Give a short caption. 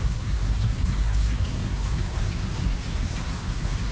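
Steady heavy rain pattering on the ground and nearby surfaces, with fine drop ticks and a low continuous rumble underneath, from a thunderstorm.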